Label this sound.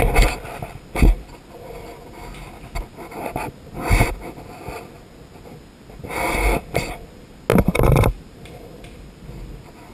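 rustling brush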